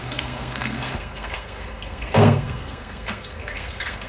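Eggplant slices frying in hot oil in a pan: a steady sizzle with fine crackling. A single loud thump comes about two seconds in.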